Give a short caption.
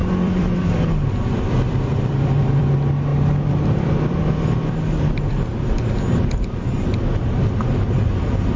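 Car engine running with road and tyre rumble, heard from inside the car while driving.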